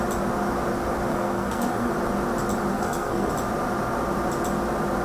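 Computer mouse clicking about six times, faint and irregular, roughly one click a second, over a steady hiss and low hum of the recording.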